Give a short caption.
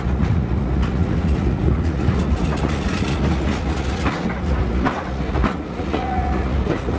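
Steam-hauled heritage passenger coaches running along the track, heard from on board: a steady rumble with the clickety-clack of the wheels over the rail joints.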